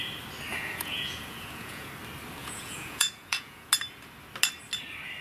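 A quick run of about five light clinks of glass and plastic about three seconds in, as a fly vial and tubing are handled against a glass flask. Birds chirp in the background.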